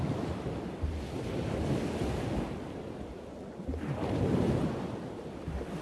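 Wind and ocean surf: a steady rushing noise that swells and eases twice, with wind buffeting the microphone.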